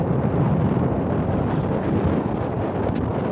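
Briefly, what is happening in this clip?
Steady wind rush on the microphone and road noise from riding on an open two-wheeler.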